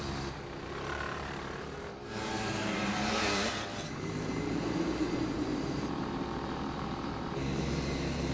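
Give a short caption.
Scooter engine running and revving.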